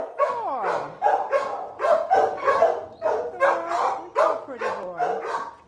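Dogs barking in quick succession, about two to three barks a second, with a long falling whine about half a second in and another near the end.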